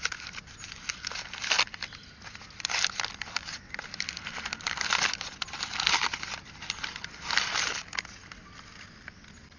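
Newspaper crinkling and rustling in repeated bursts as it is unwrapped from a small clay pot, dying down near the end.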